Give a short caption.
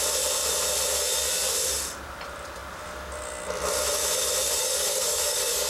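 A drill bit cutting into acrylic, with a rasping, hissing grind in three spells: a short touch.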